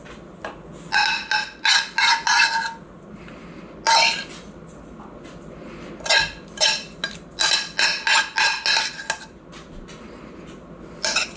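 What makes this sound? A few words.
spoon and pan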